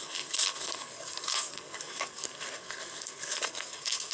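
Stiff plastic toy packaging crackling as it is handled: single sharp crinkles about a second apart, then a quick run of them near the end.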